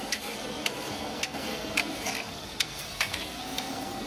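Long metal spatula clinking and scraping against a large wok as chowmein noodles are tossed, a sharp clink about every half second, over a steady hiss.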